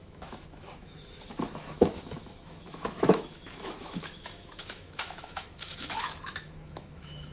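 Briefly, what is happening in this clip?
Unboxing handling sounds: a cardboard box and its clear plastic insert being shifted and set down, with a few sharp knocks and clicks.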